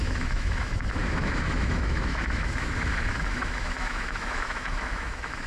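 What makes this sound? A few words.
wind noise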